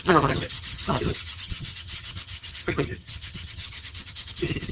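Aerosol spray-paint can hissing as flat black paint is sprayed onto an engine block, with a short break in the spray about three seconds in.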